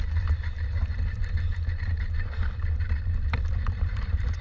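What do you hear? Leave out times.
Mountain bike ridden over a rough, muddy trail, heard through a handlebar-mounted camera: a steady low rumble of wind and vibration, with scattered clicks and knocks as the bike rattles over bumps.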